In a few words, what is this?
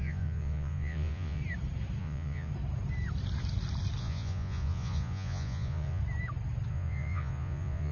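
birds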